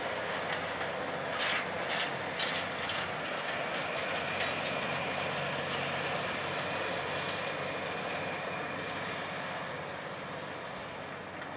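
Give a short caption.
John Deere 9620R tractor's Cummins QSX15 six-cylinder diesel running under load as it pulls an anhydrous ammonia toolbar, with irregular rattles from the implement.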